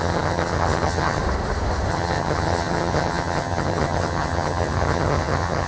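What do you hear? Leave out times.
Freight cars rolling past: a loud, steady rumble of steel wheels on rail, with clickety-clack over the rail joints.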